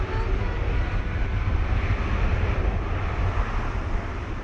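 An Airbus A350-900's two Rolls-Royce Trent XWB turbofans at takeoff thrust as the airliner rolls down the runway: a loud, deep, steady rumble with jet noise over it. It grows quieter near the end.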